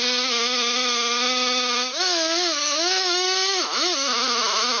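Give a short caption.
Petrol chainsaw cutting into a thick tree trunk, its engine pitch repeatedly dipping as the chain bogs in the cut and climbing back as it revs up again.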